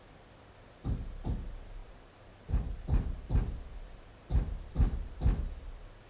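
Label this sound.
knocking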